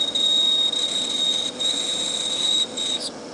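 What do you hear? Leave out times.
Lathe boring out a bronze bushing with a small boring bar, in sped-up footage.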